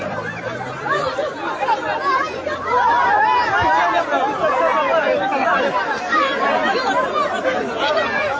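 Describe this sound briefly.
Crowd chatter.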